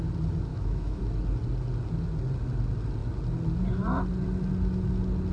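Steady low background rumble, with faint pitched humming tones that step up and down and a short rising glide about four seconds in.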